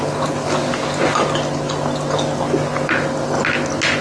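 Chewing and mouth smacks of people eating fried pork cheek with rice, heard as scattered soft clicks, the sharpest few in the last second and a half.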